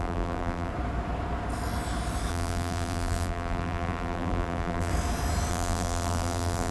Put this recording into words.
a man sharpening restaurant knives on an electric grinder (sony d50 internal mics)